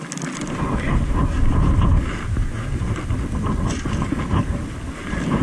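Wind buffeting the microphone: a gusty low rumble that comes in about half a second in and swells and dips unevenly.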